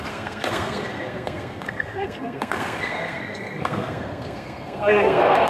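Badminton rally heard in an arena: several sharp racket strikes on the shuttlecock about a second apart, with short squeaks of shoes on the court mat. It ends with a loud burst of shouting and cheering near the end as the point is won.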